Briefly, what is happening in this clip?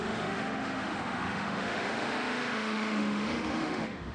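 Monster truck engine under heavy throttle as the truck drives around a dirt track, its pitch rising and falling with the revs.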